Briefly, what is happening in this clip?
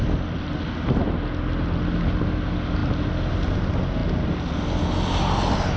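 Honda PCX scooter riding on a wet road: its single-cylinder engine running under heavy wind noise on the helmet microphone and tyre hiss.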